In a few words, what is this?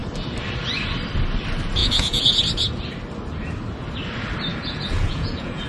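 finch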